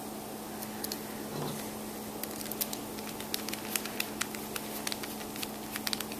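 Small screwdriver turning a tiny screw into the metal strips of a toy robot construction kit: light, irregular metal clicks and scratches, coming more often from about halfway through, over a steady low hum.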